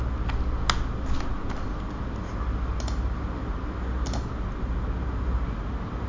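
Computer keyboard and mouse clicking: about five separate clicks in the first four and a half seconds, over a low steady hum.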